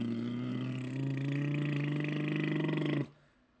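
A man's voice making one long, low, drawn-out mocking noise with his tongue out. The pitch holds nearly steady and steps up slightly about a second in, and the noise cuts off after about three seconds.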